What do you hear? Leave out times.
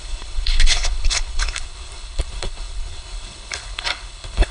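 Small round plastic cosmetic pot being handled and twisted open: scattered plastic clicks and rubbing.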